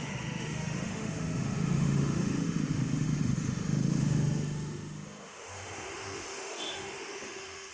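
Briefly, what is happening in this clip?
Road traffic at a busy junction: the engines of trucks, buses, cars and motorcycles make a steady low rumble.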